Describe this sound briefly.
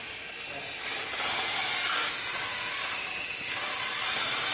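Traxster II tracked robot's drive motors and tracks running on a hard floor: a steady, noisy mechanical running sound.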